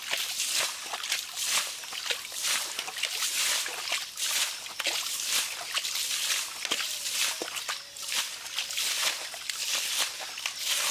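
Muddy water being bailed out of a shallow pit by hand: repeated sloshing scoops and splashes as water and mud are flung out and splatter onto the ground.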